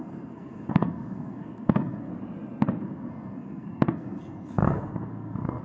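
Aerial firework shells bursting in a salute display, a sharp bang about once a second, each followed by a short echoing tail.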